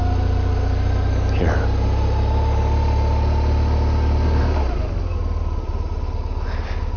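Motorcycle engine running at low speed with a heavy low rumble, easing off about four and a half seconds in as the bike slows to a stop.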